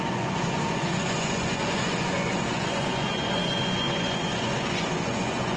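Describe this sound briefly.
JR West 227 series electric train standing at the platform with its onboard equipment running steadily, faint whining tones coming and going.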